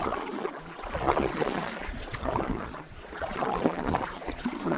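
Kayak paddle dipping and pulling through the water, with splashing and dripping that swell and fade with each stroke, about once a second.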